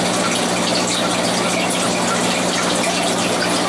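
Aquarium water trickling steadily with many small drips and splashes, over a steady low hum.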